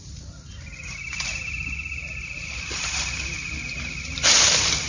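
A steady high-pitched insect trill starts about half a second in and keeps going, over a low outdoor rumble. Near the end a brief loud rustle of branches and reeds, then a small click.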